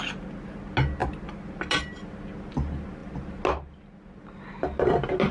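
Cutlery clinking and scraping against a plate during a meal: a handful of sharp clinks spread through the few seconds, with a quick cluster near the end.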